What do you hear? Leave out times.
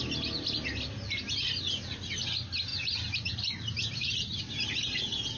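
A group of ayam kampung chicks peeping continuously in rapid high chirps while feeding, with a few sharp taps as they peck at feed in a plastic dish.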